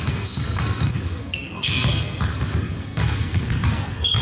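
Basketball being dribbled on a hardwood gym floor, bouncing repeatedly, with many short, high sneaker squeaks from players moving on the floor.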